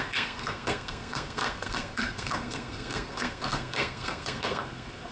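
A tarot deck being shuffled by hand: a quick, irregular run of card clicks and slaps, about four a second, with a short lull near the end.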